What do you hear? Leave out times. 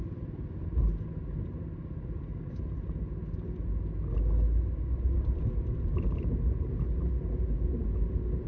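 Car driving, heard from inside the cabin: a steady low rumble of engine and road noise, with a few brief knocks.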